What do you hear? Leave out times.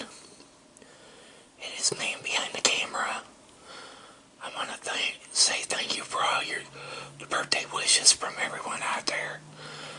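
A person whispering close to the microphone in several short phrases.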